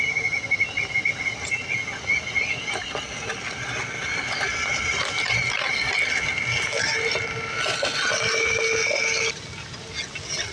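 Drivetrain of an MN99s RC scale crawler, its 260-size electric motor and gears whining steadily as it drives over dry leaves and twigs, with crackling and ticking from the tyres. The whine grows louder as the truck approaches, then cuts off suddenly near the end, leaving only scattered ticks.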